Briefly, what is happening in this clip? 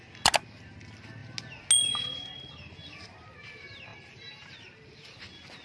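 A sharp double click.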